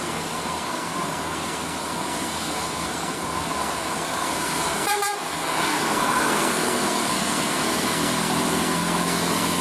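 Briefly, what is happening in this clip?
Heavy coach bus engine labouring up a steep grade with the horn sounding.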